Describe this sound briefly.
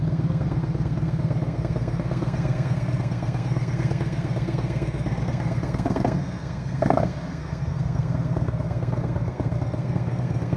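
2008 Harley-Davidson Street Glide's stock 96-cubic-inch fuel-injected V-twin, breathing through SuperTrapp dual exhausts, fires up and settles into a steady idle.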